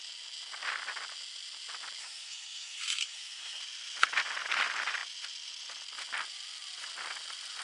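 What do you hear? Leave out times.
An old belt-driven electric drill press running steadily while drilling out a hole in a small steel part.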